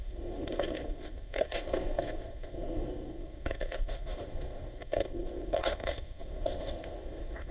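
Small scissors cutting slits into white cardstock along drawn lines: a series of sharp snips about a second apart, with soft paper rustling between them.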